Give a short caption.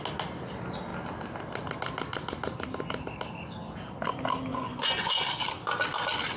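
Quick runs of light clicks and taps from a small plastic cup of charcoal-powder mixture being handled and tipped out onto concrete.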